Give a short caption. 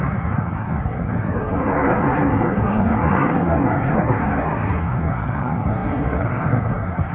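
Twin-turbofan jet noise from an arriving Air Canada regional jet on its landing roll down the runway.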